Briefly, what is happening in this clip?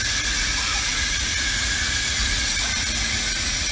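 Brakes of a Régiolis regional train squealing as it slows to a stop.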